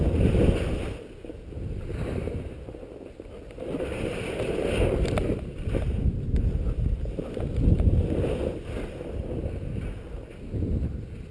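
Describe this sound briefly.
Skis hissing and scraping over packed, choppy snow through a series of turns, with wind rumbling on the camera microphone.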